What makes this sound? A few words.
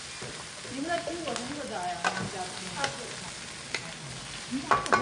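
stir-frying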